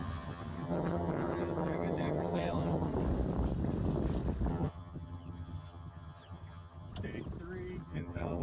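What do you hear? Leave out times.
Wind on the microphone and water rushing past the hull of a small sailboat under sail, close-hauled.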